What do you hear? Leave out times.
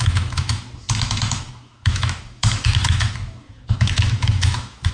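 Typing on a computer keyboard.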